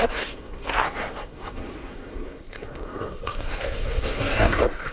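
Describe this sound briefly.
Close-miked eating of shaved ice topped with passion fruit pulp: crisp crunching and chewing of icy mouthfuls, with a metal spoon scraping into the ice.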